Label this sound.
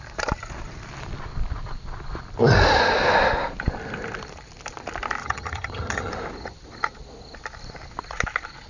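dirt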